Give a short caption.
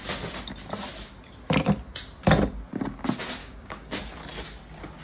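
Irregular clattering: many sharp knocks and clicks at uneven intervals.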